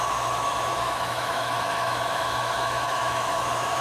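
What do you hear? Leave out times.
Heat gun running steadily on a low setting, blowing hot air onto a rubber deck pad to warm it and activate its adhesive: an even rush of air with a constant whine.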